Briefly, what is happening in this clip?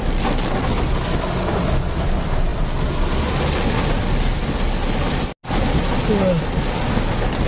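Heavy rain beating on a moving car, heard from inside the cabin as a loud, steady hiss and patter.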